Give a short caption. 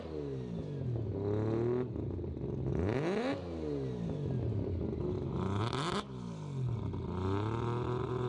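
Turbocharged three-rotor rotary engine in a Mazda RX-7 free-revved while parked.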